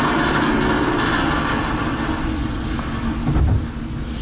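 Plastic spice shaker rattling as barbecue rub is shaken out over a grill's stainless steel heat plates. It starts suddenly and fades out after about three and a half seconds, with a low thump near the end.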